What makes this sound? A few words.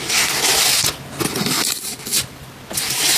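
paper mop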